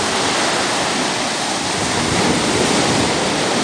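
Lake waves washing up onto a flooded sandy beach: a steady rush of surf with no breaks.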